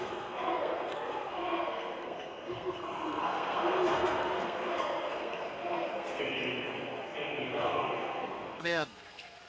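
Live basketball game sound in an arena: a ball bouncing on the hardwood among crowd noise and voices. The sound drops away near the end.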